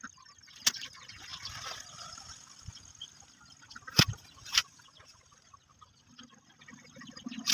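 A hollow clay brick being handled on gravel: a few sharp clicks and knocks, four in all, the one about four seconds in the loudest and deepest, with faint rustling between.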